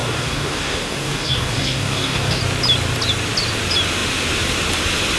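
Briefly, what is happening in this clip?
Outdoor ambience: a steady low rumble like distant road traffic.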